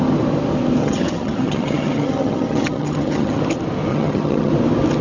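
A sneaker being handled and turned over: a few short, scattered clicks and rustles of the shoe's knit, sole and plastic parts, over a steady low room hum.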